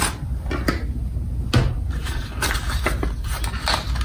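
Cardboard packaging being handled as a small product box is lifted out of a shipping box: scattered rustles and light taps, the sharpest near the end.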